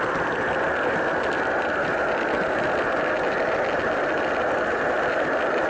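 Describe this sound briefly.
A G gauge model freight train rolling along the layout track, its wheels clattering steadily on the rails.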